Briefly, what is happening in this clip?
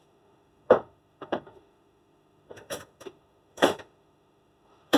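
Irregular sharp clicks and knocks of hand tools and parts against a car's sheet-metal body, about a dozen in all.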